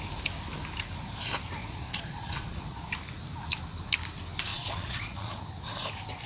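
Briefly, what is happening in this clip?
Close mouth sounds of eating chicken curry by hand: irregular chewing, lip smacks and small wet clicks as meat is pulled off the bone and eaten.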